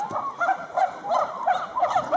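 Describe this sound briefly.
A group of chimpanzees calling together.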